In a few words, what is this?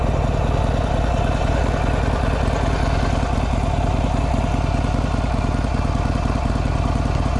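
motorcycle engine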